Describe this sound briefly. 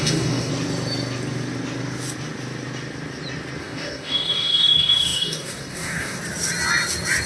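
Background traffic running steadily at an open-air market stall.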